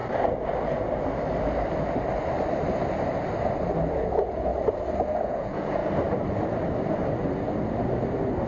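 Off-road 4x4 engines revving hard as the vehicles push through water, ice and slush, with a continuous wash of splashing water. The engine pitch rises and falls with the throttle.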